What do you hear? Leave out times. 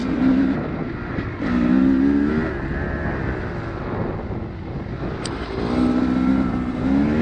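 Small off-road vehicle engine being throttled on and off again and again.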